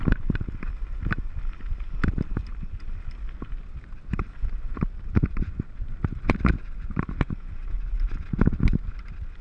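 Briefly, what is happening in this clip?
Mountain bike running fast downhill over rough dirt and stones: tyres on gravel and frequent sharp knocks and rattles from the bike as it hits rocks. A steady low wind rumble on the microphone lies under it.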